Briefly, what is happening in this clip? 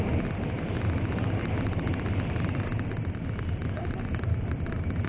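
Passenger-cabin noise of an N700-series Shinkansen running at speed through a tunnel: a loud, steady rumble heavy in the low end.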